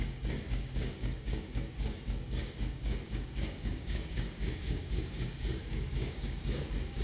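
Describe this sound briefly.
Cammed 5.7 L HEMI V8 idling loud and rowdy, with a choppy, evenly repeating lope from its aftermarket camshaft.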